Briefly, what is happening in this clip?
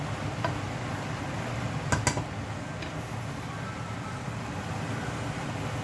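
Chicken, carrots and peppers sizzling in a steaming pot, a steady hiss, with a few sharp knocks of a wooden spoon against the pot.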